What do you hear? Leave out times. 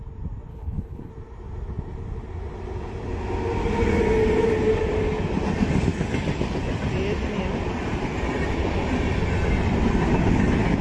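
Indian Railways passenger express rolling slowly past on the near track, its coach wheels running over the rails in a loud, steady rumble.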